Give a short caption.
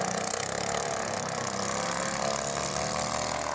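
Twin-engine tiller air propulsion unit (18 hp, wooden propeller) of an airboat running under power, its two small engines and propeller droning steadily with a pitch that rises and falls over and over.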